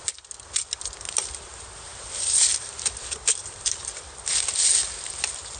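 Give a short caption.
A Ka-Bar USN Mark 1 knife chopping repeatedly at a dead branch: a string of irregular sharp chops and cracks of wood, with short pauses between runs of strokes.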